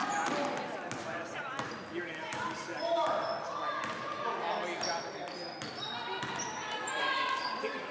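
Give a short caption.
Basketball being dribbled on a wooden gym floor, with players and spectators calling out and the sound echoing around the large hall.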